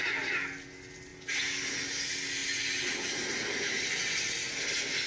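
Sabertrio CFX lightsaber playing the Nightstorm sound font through its speaker: the blade's steady electric hum, with a harsher, hissing layer that cuts in abruptly about a second in and holds.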